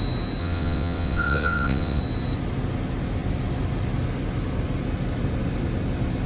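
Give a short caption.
School bus being started from the driver's seat.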